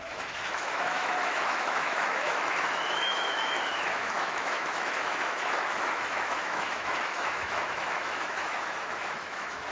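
Audience applauding. It breaks out suddenly and keeps up steadily, easing a little near the end. A short high tone rises and falls about three seconds in.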